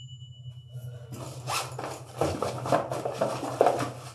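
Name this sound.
clothing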